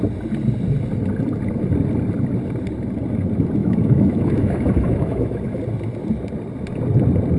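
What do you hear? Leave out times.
Muffled underwater noise recorded through a camera's waterproof housing.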